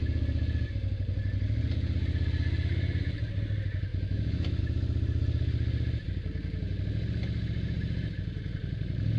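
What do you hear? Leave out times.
ATV engine running under way, its note rising and falling as the throttle is worked.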